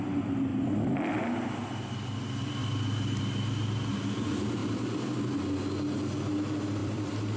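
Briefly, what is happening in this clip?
Supercharged 5.0 L stroker V8 of a 2004 Ford Mustang Mach 1 idling steadily.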